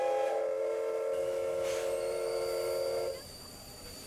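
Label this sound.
steam whistle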